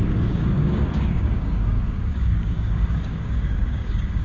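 Steady low rumble and hiss of wind and waves, with no distinct events.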